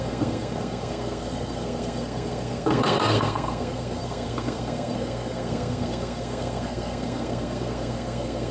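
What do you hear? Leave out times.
Handheld stick blender running steadily in a stainless steel bowl of thick face cream, a low motor hum, mixing the emulsion so it does not separate.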